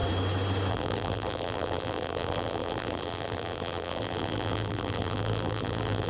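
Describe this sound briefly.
Tatra 815 6x6 trial truck's diesel engine working hard as the truck crawls over a steep obstacle, with a high whistle that rises and falls with the throttle.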